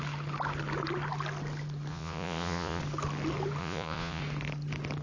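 Kayak paddling: the paddle blades dipping and splashing in calm water, with water dripping off them and a few sharp knocks of the paddle, over a steady low hum.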